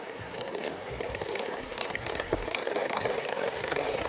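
Electric hand mixer running steadily, its beaters beating a thick butter-and-sugar filling in a glass bowl, with frequent light clicks.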